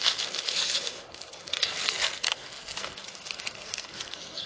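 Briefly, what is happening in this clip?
Shiny ribbon crinkling and rustling in irregular handfuls as it is knotted onto a homemade bird-scaring scarecrow.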